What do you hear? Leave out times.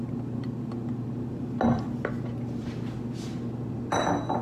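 Kitchen clatter.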